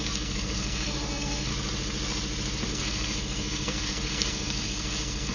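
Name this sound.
frying food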